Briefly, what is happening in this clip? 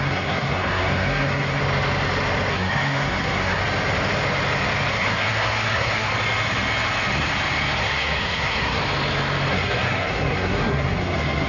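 Diesel engines of semi tractor-trailers running as the big rigs pull slowly past in a line, a steady low engine drone with the pitch shifting as trucks come and go.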